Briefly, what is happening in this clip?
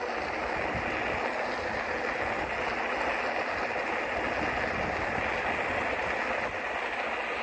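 Steady rushing and rumbling noise of riding along a street: wind and road noise on the microphone.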